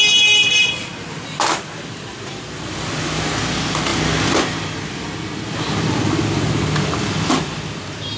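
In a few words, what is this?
vehicle horn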